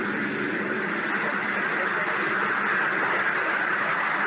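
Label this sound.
rocket launch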